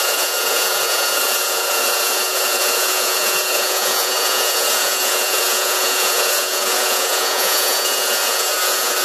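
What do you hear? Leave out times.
Evolution S380 chop saw's 15-inch blade cutting through steel tube.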